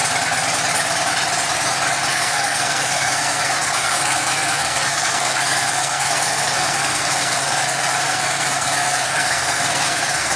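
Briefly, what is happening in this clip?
2006 Harley-Davidson Ultra Classic's Twin Cam 88 V-twin engine, just started.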